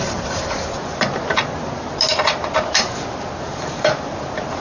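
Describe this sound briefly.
Spanner loosening the front axle nut of a child's bicycle. Scattered metal clicks and scraping as the wrench turns on the nut and is set back on it.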